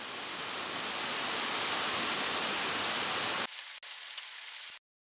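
Heavy rain falling steadily, a dense even hiss. Near the end it thins to a higher, quieter hiss with a couple of faint clicks, then cuts off into silence.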